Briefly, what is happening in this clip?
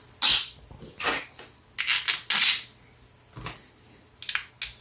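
Irregular clicks and taps of steel M3 screws and 3D-printed plastic parts being handled as the screws are fitted into a printed housing, with short quiet gaps between them.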